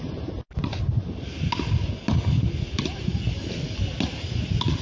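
Paddle rackets hitting a ball back and forth in a quick rally: a sharp knock every half second or so over a low rumbling background. The sound drops out briefly just under a second in.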